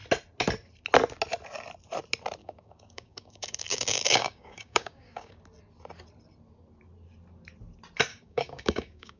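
Velcro-joined plastic toy fruit being handled and cut on a plastic toy cutting board: a series of sharp plastic clicks and knocks, with one brief velcro rip about three and a half seconds in and more scattered taps later.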